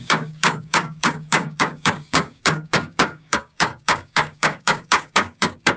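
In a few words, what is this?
mallet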